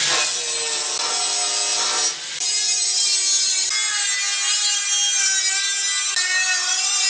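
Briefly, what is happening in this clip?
Corded angle grinder with a thin cut-off disc slicing through the sheet steel of an oil drum, a high wavering screech over the motor's whine.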